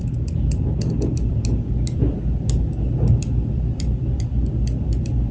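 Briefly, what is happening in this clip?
Many faint, irregular clicks and ticks as an old tempered-glass screen protector is slowly peeled off a phone screen, the adhesive letting go bit by bit.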